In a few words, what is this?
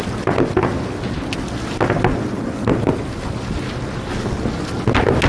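fireworks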